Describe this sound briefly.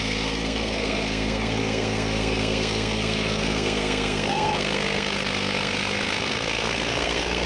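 Eicher 557 and Swaraj 855 tractor diesel engines running hard in a tochan tug-of-war pull.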